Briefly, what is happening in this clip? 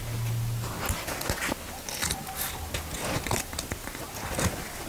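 Small wooden mold frame being handled and prised apart by hand, its pieces coming away from the set red mold.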